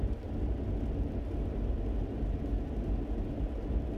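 Steady, low road noise of a car driving on a wet highway, heard from inside the cabin: tyres and engine.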